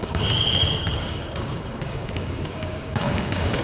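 Football match: a referee's whistle sounds one steady high note for about a second. Around it are thuds of the ball, with one sharp, loud knock of a kick about three seconds in.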